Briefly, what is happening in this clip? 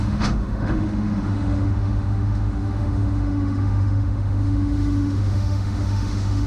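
Hydraulic excavator's diesel engine running steadily under load, heard from inside the cab, with higher hydraulic tones shifting in pitch as the boom and bucket work. A few sharp knocks from the digging gear stand out over the drone.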